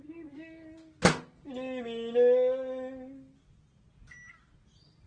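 A person humming wordlessly in two drawn-out phrases, broken by a sharp click just over half a second in, followed by a single short high beep.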